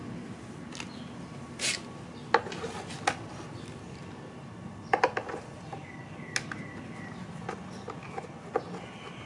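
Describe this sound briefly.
Scattered light clicks and taps of plastic parts of a Hyundai Veloster folding side mirror being handled during disassembly.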